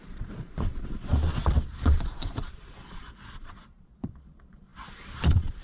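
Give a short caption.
Audi A4 B6 Avant's doors and handles being worked: repeated clicks and thunks as doors are opened and shut.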